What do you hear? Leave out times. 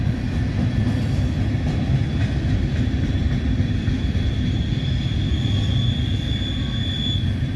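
Coal train's freight cars rolling past: a steady rumble of steel wheels on rail.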